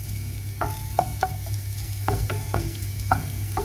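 Sliced ginger and garlic sizzling in hot oil in a nonstick frying pan, frying until browned. A wooden spatula stirs them, knocking and scraping against the pan about twice a second, and each knock rings briefly.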